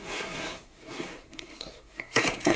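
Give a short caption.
A few clicks and knocks while a stepped drill bit is chucked and the jig clamped.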